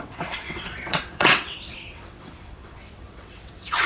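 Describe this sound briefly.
Hard plastic clicks and knocks as a cordless drill, its battery and charger are set into a moulded plastic tool case and the lid is shut.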